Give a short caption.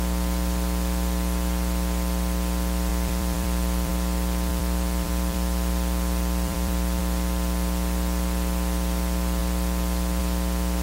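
Steady electrical mains hum, a low drone with a buzzy stack of overtones, over a constant hiss; no other sound comes through.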